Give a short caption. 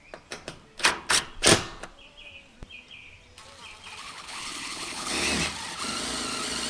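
A power drill running in bursts, with many sharp knocks and clatter between runs, during work on metal roofing.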